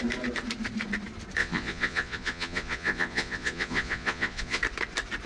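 Hand-twisted pepper mill grinding black peppercorns: a steady run of quick clicks, several a second.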